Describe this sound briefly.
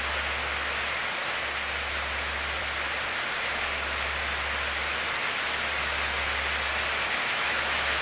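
Very heavy tropical rain pouring steadily onto trees, banana leaves and the ground, a dense even hiss.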